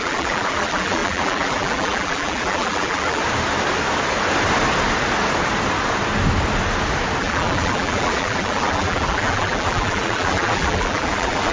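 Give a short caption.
Steady heavy rainfall.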